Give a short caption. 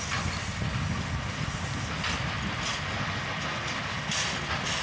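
SM42 diesel-electric shunting locomotive running as it hauls a train of hopper wagons past, its low engine rumble growing louder as it draws near.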